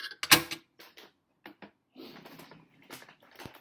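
Glass and ceramic tea ware handled on a tea tray: one sharp clink or knock about half a second in, a few light clicks after it, then soft rustling.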